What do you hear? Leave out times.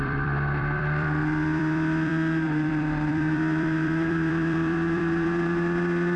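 Small youth racing motorcycle's engine heard onboard at race speed, its pitch dropping as it slows for corners and climbing again on the throttle out of them.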